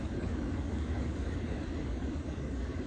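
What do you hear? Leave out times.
Freight cars rolling past: a loud, steady rumble of steel wheels on the rails, without a break.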